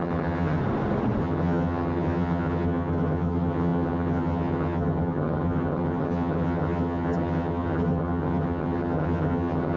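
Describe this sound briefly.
Steady road noise of a car cruising at highway speed, heard from inside: tyres on the pavement and engine hum, with a little wind.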